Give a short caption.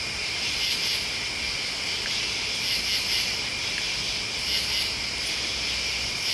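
Night insect chorus of crickets and other bugs: a steady high trill.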